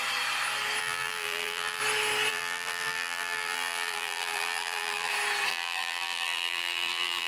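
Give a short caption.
Angle grinder running with its abrasive disc scouring old paint off a cast-iron engine bedplate, taking it back to bare metal. A steady motor whine runs under a rasping scrape that swells and fades as the disc is pressed and moved.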